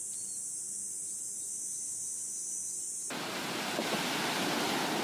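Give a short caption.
Cicadas buzzing steadily in trees, a continuous high-pitched drone.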